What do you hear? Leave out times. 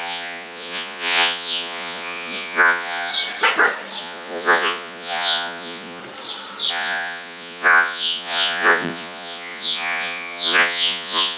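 Several American Bully puppies yapping and whining in short, high calls while they play.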